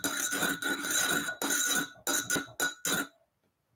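Clinking and rattling from something being handled, in a run of short bursts with a faint ringing tone through them, cutting off a little over three seconds in.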